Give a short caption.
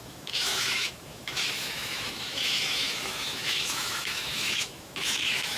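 Plastic card scraped repeatedly across wet paint on paper.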